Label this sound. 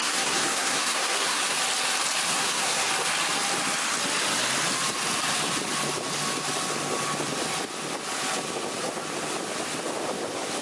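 motorboat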